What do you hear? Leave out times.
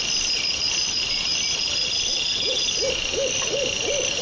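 Night-time insect chorus trilling steadily in repeating high pulses.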